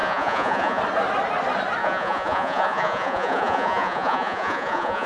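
Studio audience laughing and chattering, many voices at once in a steady crowd.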